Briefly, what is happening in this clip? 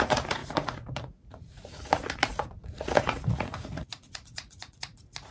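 A hand-drawn paper bag being handled and turned over, its paper rustling and crinkling in dense little crackles, with a few brief pauses.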